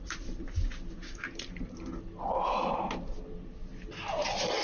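ASMR eating sounds: small wet clicks of gloved fingers working a handful of cooked king crab meat, then near the end a loud wet slurping sound as the meat is taken into the mouth.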